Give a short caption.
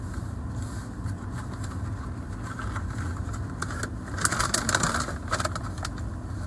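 Paper food packaging and a paper bag being handled and rustled in short bursts, with scattered light clicks. Under it runs the steady low rumble of a car cabin.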